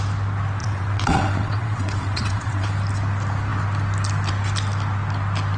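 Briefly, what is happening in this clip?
A person eating rice by hand: wet chewing and finger-licking mouth sounds.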